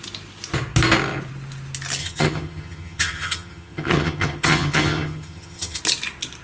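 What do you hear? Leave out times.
Kitchen handling sounds: scattered light clinks, taps and scrapes of utensils against a nonstick frying pan and dishes, with several louder clusters of knocks spread through, over a low steady hum.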